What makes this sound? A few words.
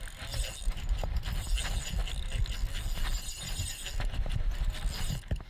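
fishing reel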